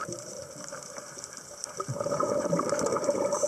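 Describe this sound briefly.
Scuba diver breathing underwater through a regulator: three long bursts of exhaled bubbles, with short hisses from the regulator on the in-breaths between them.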